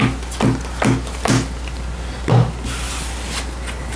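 Playing cards laid down one by one onto a tabletop: four quick card snaps about half a second apart, then a fifth, louder one about a second later.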